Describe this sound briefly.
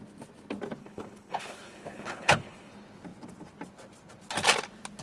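Small clicks and scrapes of a hand screwdriver and plastic trim as a Saab 9-3's glove box is screwed back into the dashboard.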